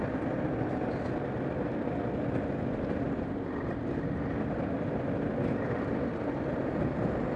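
Renault Premium lorry's diesel engine and tyre noise heard from inside the cab, cruising steadily through road tunnels.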